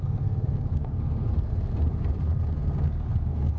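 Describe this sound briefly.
Steady low rumble of an Airbus A340-300 on its takeoff roll, heard on board: the engines at takeoff thrust and the wheels running on the runway.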